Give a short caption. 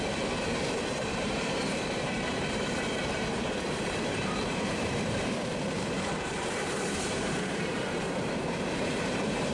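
Empty coal hopper cars of a BNSF freight train rolling past at a level crossing. The wheels clatter over the rail joints in a steady, loud run of car after car.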